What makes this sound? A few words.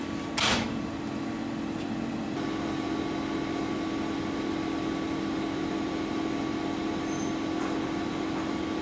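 oven door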